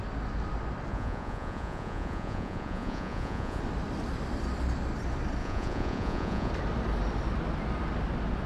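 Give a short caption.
City street traffic.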